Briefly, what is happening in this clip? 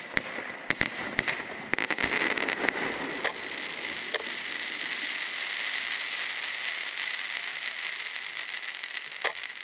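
Fireworks going off.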